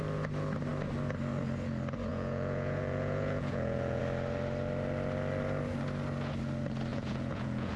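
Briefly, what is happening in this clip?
Yamaha MT-07's parallel-twin engine running through an aftermarket MIVV Delta Race exhaust at high road speed in fifth gear. Its pitch climbs slowly under throttle and drops back several times as the throttle is eased, over steady wind rush.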